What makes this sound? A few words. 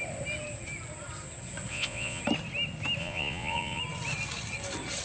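bird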